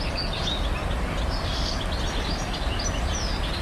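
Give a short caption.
Many songbirds chirping and singing continuously in the trees.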